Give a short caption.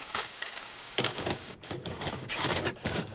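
VCR mechanism loading and starting a videotape: an irregular run of clicks and clunks over a low hum, starting suddenly.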